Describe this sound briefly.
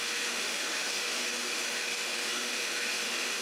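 Iroster 600 coffee roaster running steadily during a roast: an even whoosh of its fan and drum with a low motor hum, unchanging throughout.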